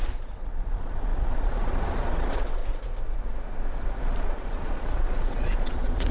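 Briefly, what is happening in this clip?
Motorhome being driven along a road: steady low engine and road rumble, with a few brief knocks.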